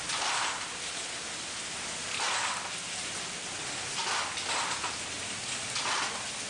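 Steady rain on a corrugated metal roof, a dense hiss that swells briefly louder every second or two.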